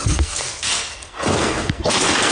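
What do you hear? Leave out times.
Two dogs wrestling in play, barking and scuffling; they are playing, not fighting.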